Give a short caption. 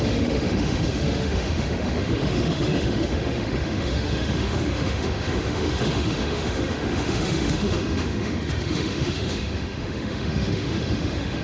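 Freight train tank cars rolling past, with a steady rumble and steel wheels clicking repeatedly over the rail.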